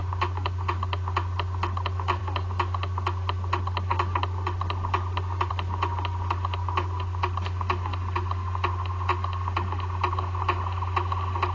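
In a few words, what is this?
clicking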